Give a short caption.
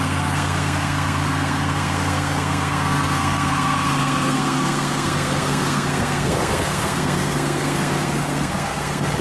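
Steady diesel engine drone of farm machinery harvesting wheat, with an International 1420 axial-flow combine running close alongside. It holds an even low pitch throughout.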